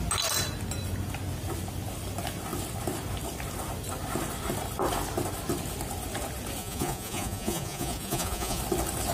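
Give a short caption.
Wire whisk stirring a thick icing-sugar and milk glaze in a glass bowl: faint, irregular soft ticking and scraping.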